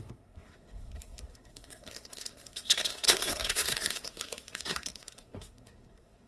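Foil wrapper of a Panini Prizm basketball card pack crinkling and tearing as it is ripped open by hand, loudest for about two seconds from around two and a half seconds in, with lighter handling rustles before it.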